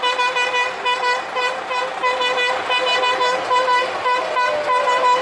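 A horn sounding over and over in short toots at one steady pitch, several a second, over the noise of a cheering crowd.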